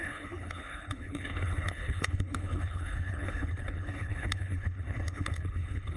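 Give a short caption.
Mountain bike riding over a dirt and gravel trail: a steady low rumble of wind buffeting the bike-mounted camera's microphone, with tyre noise and frequent sharp clicks and rattles from the bike and stones.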